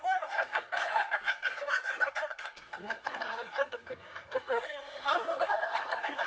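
A woman's helpless fit of high-pitched laughter, in many short snickers and squeals, that keeps her from reading aloud.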